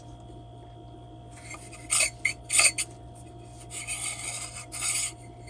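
Scraping and rubbing of the diesel heater's blower motor parts as they are handled and adjusted after press-fitting: two short scrapes about one and a half and two and a half seconds in, then a longer rub near the end.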